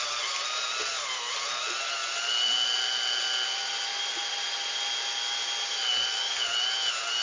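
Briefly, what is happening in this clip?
Electric hand mixer beating cookie dough in a bowl, its motor whining.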